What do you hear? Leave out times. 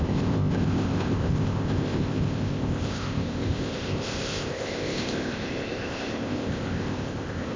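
Double-stack intermodal well cars of a freight train rolling past at speed: a steady rumble of steel wheels on rail, with the clickety-clack of wheels over rail joints.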